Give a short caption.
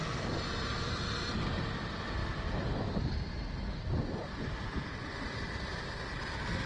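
Wind rushing over the microphone while riding a KTM Freeride E-XC electric enduro bike.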